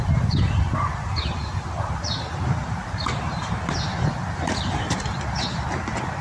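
A bird repeating a short, high, falling chirp about once a second, with a few sharp knocks of a tennis ball bouncing on the hard court and being struck by a racket, the loudest a little past the middle.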